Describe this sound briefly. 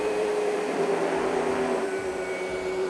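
SEBO Essential G4 commercial upright vacuum switching on.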